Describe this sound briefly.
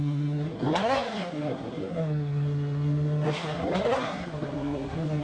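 Ferrari V12 track-only supercar engine idling loudly and being blipped hard on the throttle.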